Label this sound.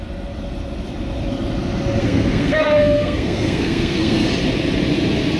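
freight train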